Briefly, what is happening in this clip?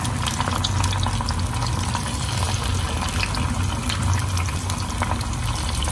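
Marinated nethili (small anchovies) and curry leaves deep-frying in hot oil in a kadai: a steady bubbling sizzle with many small crackles and pops. The fish has just gone into the oil and is frying hard before being turned.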